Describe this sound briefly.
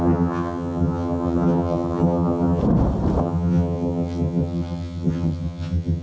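Rolling thunder.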